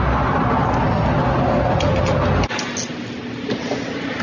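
Steady shop background noise for about three seconds, then it cuts off abruptly and a few light metallic clicks follow as a socket and extension are handled onto an engine bolt.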